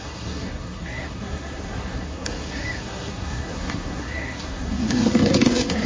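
Hospital bedside patient monitor beeping, one short high beep about every one and a half seconds, over a low steady room hum. Near the end a louder low swell with crackly rustling rises briefly.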